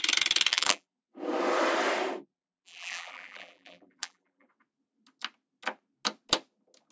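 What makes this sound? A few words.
magnetic balls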